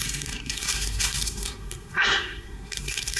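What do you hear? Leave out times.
Plastic snack wrapper crinkling and rustling in irregular bursts as an Alexandrine parakeet bites and tugs at it, with three short pitched calls cutting in.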